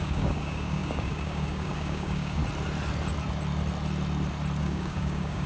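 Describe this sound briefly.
Vehicle engine running steadily at cruising speed, a low drone with road and wind noise over it.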